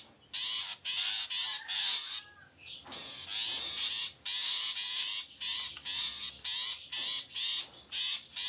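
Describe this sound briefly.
Long-tailed shrike (pentet) calls played as a bird-trapping lure recording: a dense, loud run of rapid, choppy, scratchy calls broken by very short gaps.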